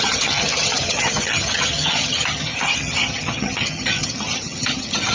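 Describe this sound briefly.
Eggs frying in a pan, sizzling, while a metal spoon stirs and scrapes in the pan with scattered light clicks.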